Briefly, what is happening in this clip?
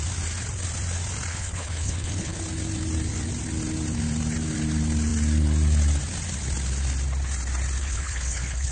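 Water spraying from a garden hose nozzle onto an air-conditioner condenser unit, a steady hiss of spray spattering on the casing and coil fins.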